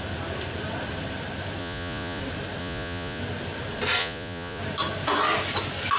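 Onions frying in hot oil, sizzling steadily as they brown. A utensil stirs and scrapes them around the pan in a few short strokes in the second half.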